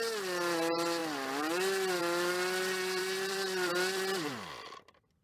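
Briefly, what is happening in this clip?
O.S. 49-PI single-rotor Wankel model aircraft engine, the later version with peripheral intake and exhaust ports, running at high revs with a loud exhaust note.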